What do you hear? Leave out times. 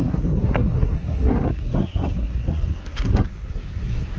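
Loud low rumble that swells and fades, over faint rising and falling whines of electric RC touring cars lapping the track.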